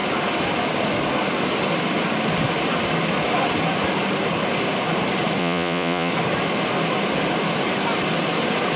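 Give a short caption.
Steady hubbub of a crowd of spectators, with faint voices and no single loud event.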